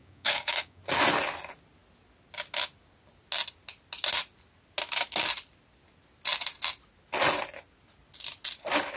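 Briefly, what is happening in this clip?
Small metal charms clinking and jingling against each other and a mirrored tray as they are picked through and moved by hand: irregular clusters of short clinks, with a couple of longer rattles.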